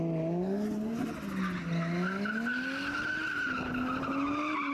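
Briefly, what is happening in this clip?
A car drifting, its engine held high in the revs and rising and falling as the throttle is worked, over a continuous high tyre squeal.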